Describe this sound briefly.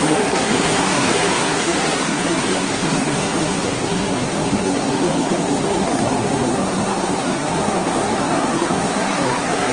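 Ocean surf breaking and washing up a sandy beach.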